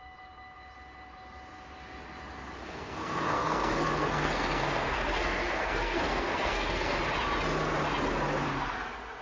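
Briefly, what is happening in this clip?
Level-crossing warning bell ringing fast and steadily while a Dutch NS passenger train approaches and passes at speed.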